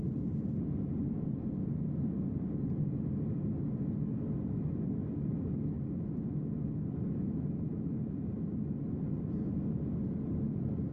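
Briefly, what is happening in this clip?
Cabin noise inside an Airbus A321-200 in flight: a steady, loud low rumble of the jet engines and rushing airflow, with a faint steady hum riding on top.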